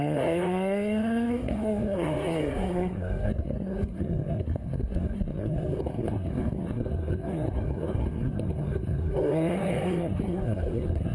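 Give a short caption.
Toyota-engined Triumph Spitfire running hard through an autocross course. The engine revs climb under full throttle and drop back again and again.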